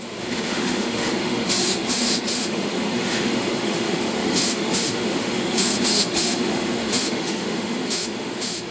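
Short hisses of spray paint, about a dozen passes in quick groups, as a gloss clear coat goes onto small plastic model parts over primer. Under them is a steady hum from the spray booth's fan.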